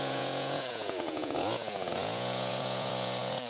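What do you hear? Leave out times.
New Perla Barb 62cc two-stroke chainsaw running and cutting small sticks, its revs rising and falling over and over.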